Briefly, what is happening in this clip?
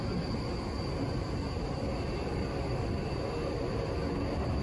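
Tokyu 5050 series train running through a subway tunnel, heard from inside the car: steady rumble of wheels and tunnel noise.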